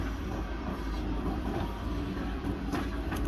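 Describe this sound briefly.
JCB backhoe loader's diesel engine running steadily under digging load while the backhoe bucket works soil, with scattered short knocks and clanks from the bucket and arm.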